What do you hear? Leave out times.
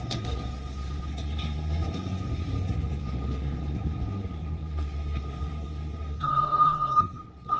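Small Ford split-body garbage truck's engine running as it drives and backs up.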